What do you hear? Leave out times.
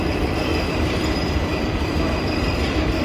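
Steady ambience of a large railway station hall with electric trains standing at the platforms: an even hum with a faint high whine.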